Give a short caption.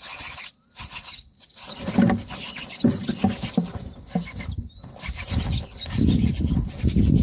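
Common myna nestlings begging.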